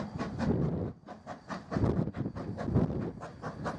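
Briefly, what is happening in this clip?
NZR A class 4-6-2 Pacific steam locomotive A428 working a passenger train, its exhaust beating in a quick, even rhythm.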